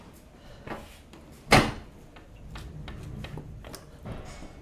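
Scooter being moved forward by hand, with one loud sharp clunk about one and a half seconds in and lighter knocks and rattles around it.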